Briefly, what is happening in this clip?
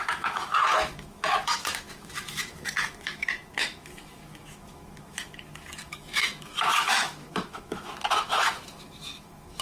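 Plastic parts of a model airliner's display stand and its packaging being handled: scattered clicks, taps and light scrapes of plastic on plastic.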